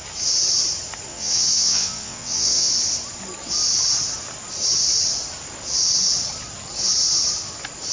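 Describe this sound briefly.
Insect chorus.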